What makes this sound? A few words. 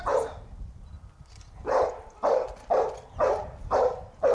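dog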